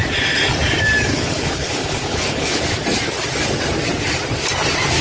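Wind rumbling on the microphone over a steady outdoor hiss, with a couple of short high chirps in the first second and a half.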